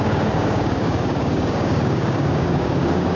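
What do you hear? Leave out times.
Honda motor scooter's engine running steadily at low speed under way.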